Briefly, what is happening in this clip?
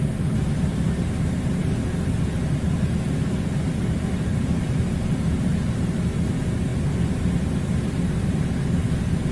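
Air conditioning unit running: a steady, even low rumble that does not change.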